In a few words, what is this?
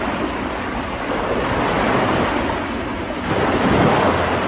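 ocean waves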